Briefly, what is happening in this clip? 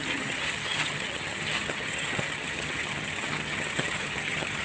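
A homemade cardboard toy car with a small electric motor drives over rough asphalt, giving a steady crackling hiss with scattered small clicks.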